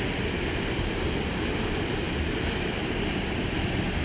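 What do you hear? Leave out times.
Waterfall roaring.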